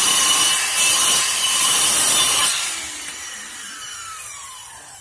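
Maktec circular saw cutting into a timber plank. Partway through it comes out of the wood and the blade spins down with a falling whine that fades away.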